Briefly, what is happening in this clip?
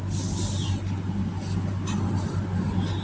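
Ballpoint pen scratching on paper in short drawing strokes.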